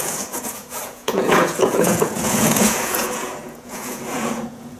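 Cardboard box being opened by hand, its lid and flaps scraping and rubbing against each other, busiest in the first three seconds and dying away after about four.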